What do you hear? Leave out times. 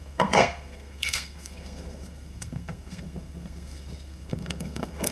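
Cellophane wrap on a cigar box being slit with a utility knife, heard as scattered sharp scratches and crackles.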